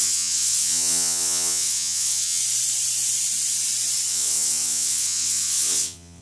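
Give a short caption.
Air-powered gravity-feed paint spray gun hissing steadily as it lays down a heavy final coat of paint.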